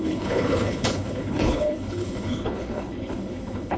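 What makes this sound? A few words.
kitchen clatter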